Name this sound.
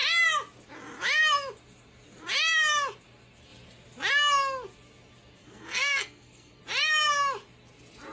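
cat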